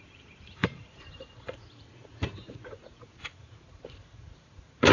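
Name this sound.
basketball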